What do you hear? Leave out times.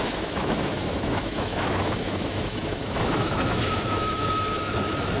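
Rhaetian Railway train on the Bernina line rolling round a tight curve, its wheels giving a steady high-pitched squeal of several held tones over the rumble of the running gear.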